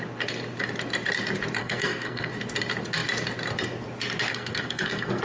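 Hand driver backing long screws out of the aluminium carriage plate of an igus linear slider: a run of small, rapid, irregular mechanical clicks.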